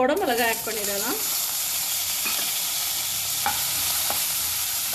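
Chopped green capsicum frying in hot oil in a nonstick kadai: a steady sizzle that begins about half a second in as the pieces hit the oil. A few sharp clicks from a steel spatula stirring against the pan come later on.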